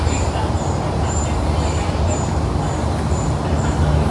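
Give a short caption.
Outdoor ambience.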